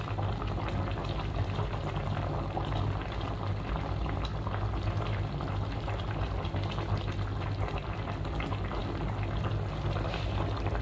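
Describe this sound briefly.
Tomato sauce bubbling and sizzling in a pot of rice-stuffed sausages, a steady crackle of small pops with a low hum underneath.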